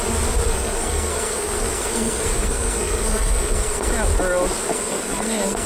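Honeybees buzzing around an opened wooden hive, a steady hum, over a steady high-pitched insect trill. A few brief sharp sounds come about three and a half to four and a half seconds in.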